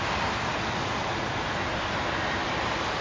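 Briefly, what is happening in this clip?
Boeing 777-200ER's GE90 jet engines running as the airliner rolls out and slows on a wet runway after landing.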